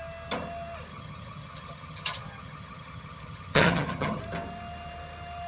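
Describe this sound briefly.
Ford F550's 7.3L Powerstroke V8 turbo-diesel idling steadily.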